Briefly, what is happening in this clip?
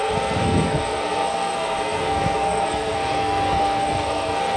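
Agitator of a 1000-litre reactor running on a water trial: a steady mechanical drone with several held tones over water being churned by the blades.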